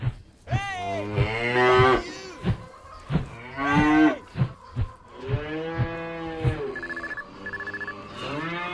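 Cows mooing: a run of four or five long, drawn-out moos one after another.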